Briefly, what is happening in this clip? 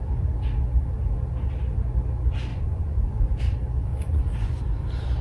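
Fingers untwisting a two-strand twist of coily hair, a few faint soft rustles, over a steady low rumble.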